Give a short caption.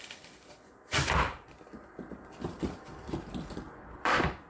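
Kitchen food preparation: scattered knocks, clicks and light clatter of utensils and containers being handled.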